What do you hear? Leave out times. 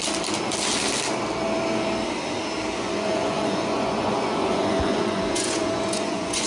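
Vacuum cleaner running steadily with a held whine. Several times it gives short crackling rattles as crunchy debris is sucked up.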